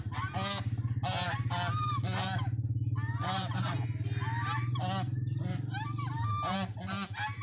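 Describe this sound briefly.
A small flock of white domestic geese honking over and over, short calls following and overlapping one another, with a steady low hum underneath.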